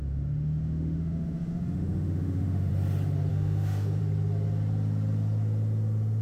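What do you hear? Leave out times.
Inside the cab of a straight-piped Ram pickup.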